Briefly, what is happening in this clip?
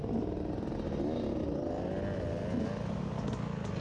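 Dirt bike engine running under changing throttle as it rides a trail.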